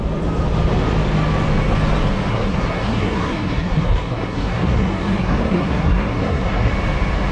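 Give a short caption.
Toyota Land Cruiser 70-series (LC71) running while driving, with a steady low rumble; the engine note shifts up and down a few times.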